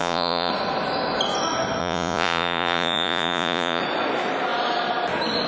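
Floorball game in a sports hall: a steady, echoing din of players' and spectators' voices, with scattered short high squeaks and a sharp knock near the middle.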